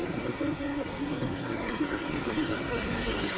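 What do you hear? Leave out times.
Diesel-fired auxiliary heater of a 2003 Mercedes Sprinter running at full burn after start-up.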